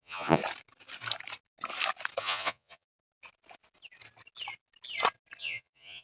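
Hands scooping and squelching through wet mud and shallow water in irregular bursts, two long ones in the first three seconds, then shorter grabs and clicks. A few small bird chirps come in the second half.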